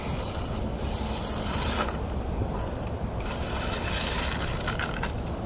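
Small electric motors and geared drivetrains of HBX 2098B Devastator 1/24-scale micro RC crawlers whirring in spurts, with a few light knocks as they clamber off a kerb. A steady low rumble of wind on the microphone runs underneath.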